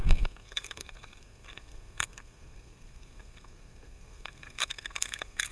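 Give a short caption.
Close handling noise: irregular rustling, scraping and clinking of gear.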